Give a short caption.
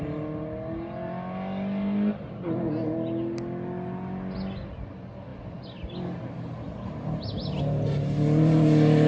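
A rally car on a gravel stage.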